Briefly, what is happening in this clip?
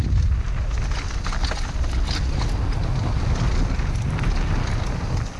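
Wind buffeting the rider-worn camera's microphone during a fast mountain-bike descent, a loud continuous low rumble, with tyres crunching over loose rock and scattered sharp rattles and clicks from the bike on the rough trail.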